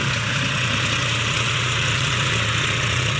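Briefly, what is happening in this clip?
John Deere 5050D tractor's three-cylinder diesel engine running steadily under load while it pulls a disc harrow through the soil, growing gradually louder as the tractor comes closer.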